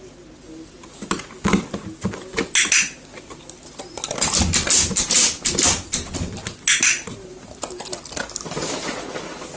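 Dog's claws tapping and scrabbling on wooden floorboards and spiky rubber paw pods as it steps about, with a few short grumbling vocal noises from the dog.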